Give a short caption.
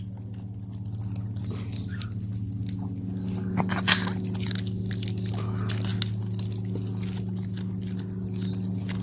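Chihuahua biting and chewing a raw asparagus spear, with scattered crisp crunches, over a steady low hum.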